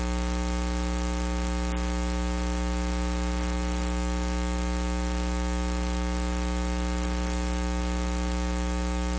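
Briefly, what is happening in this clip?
Steady electrical mains hum with buzzing overtones and a layer of hiss, unchanging throughout, with no arena sound coming through.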